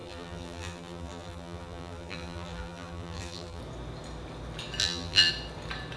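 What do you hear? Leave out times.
Close-up wet eating sounds.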